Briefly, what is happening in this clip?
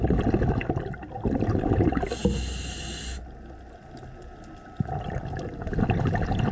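Scuba diver breathing through a regulator underwater.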